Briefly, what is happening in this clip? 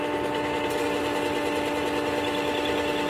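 Work Sharp WS3000 sharpener running with a steady motor hum, while an antique Stanley plane iron's bevel is held through its tool rest against the 1000-grit abrasive under the spinning glass wheel, giving an even grinding hiss.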